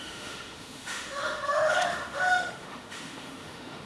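A loud animal call, drawn out for about a second and a half with a short break near its end, starting about a second in.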